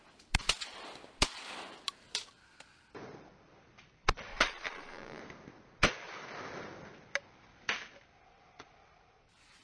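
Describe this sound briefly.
Several shotgun shots fired at ducks flying overhead, loud sharp bangs each with a short trailing echo.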